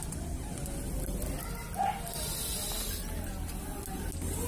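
Scattered sharp clicks and clinks of cooking and eating at an open wood fire, with a brief hiss about two seconds in and faint voices in the background.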